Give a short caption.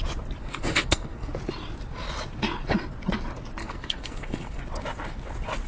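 Close-miked eating sounds: wet chewing and lip smacks, with irregular squelches and clicks as plastic-gloved hands pull apart a braised sheep's head in chili broth.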